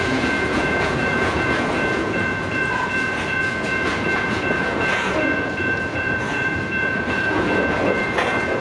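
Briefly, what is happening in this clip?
BNSF freight train's covered hopper cars and gondolas rolling past, a steady rumble with irregular clicks of wheels over the rail joints. A steady high-pitched whine of a few tones is held throughout.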